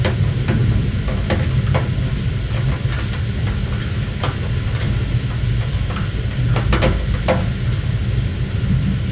berlin, friedelstraße: backyard window - the city, the country & me: backyard window, thunderstorm
thunderstorm, rain, recorder inside of a double window
the city, the country & me: may 26, 2009
99 facets of rain